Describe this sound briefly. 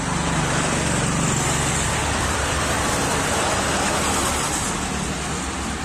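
Road traffic noise, a vehicle going past.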